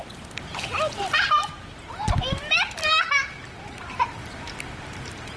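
Barefoot children kicking and splashing water on a wet road in steady rain, with a few short high-pitched children's shouts over the hiss of the rain.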